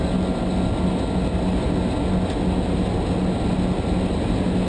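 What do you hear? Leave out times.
A Porsche 944 Spec race car's 2.5-litre four-cylinder engine heard from inside the cabin, at a steady high pitch at full throttle, mixed with wind and road noise.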